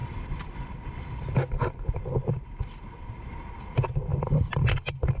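Wind buffeting the microphone on a small fishing boat, with a run of sharp knocks and thumps, most of them bunched about three and a half to four and a half seconds in.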